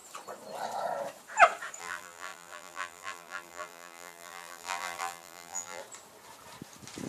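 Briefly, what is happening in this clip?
Dogs barking in rough play, among them a young Cane Corso and Entlebucher and Appenzeller mountain dogs.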